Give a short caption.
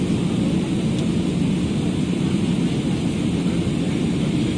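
Steady low roar inside a Boeing 777-300ER's passenger cabin in flight, engine and airflow noise heard from a seat.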